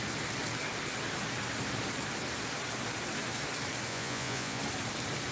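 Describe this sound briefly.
Torrential rain pouring on a road and pavement in a dense, even hiss. Low rumbles swell up briefly a few times.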